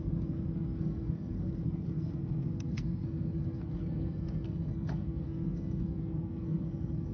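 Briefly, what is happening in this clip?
Cabin noise of an easyJet Airbus A320-family airliner taxiing after landing: the engines at idle and the airframe rolling over the taxiway make a steady low rumble, heard from inside the cabin.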